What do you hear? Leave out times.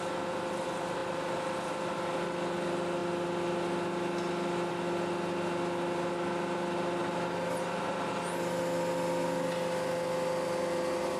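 Hydraulic press's pump motor running steadily, a constant multi-tone hum and whine while the ram presses down on plywood.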